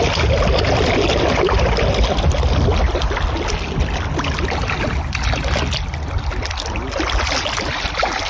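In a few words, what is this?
wind and water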